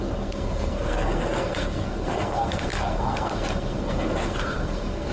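Marker pen scratching on paper in short, irregular strokes as it traces an outline, with one sharper tick about one and a half seconds in.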